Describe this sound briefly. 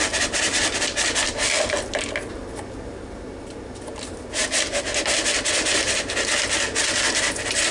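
Dry crispy fried onions shaken out of a canister and pattering onto a casserole.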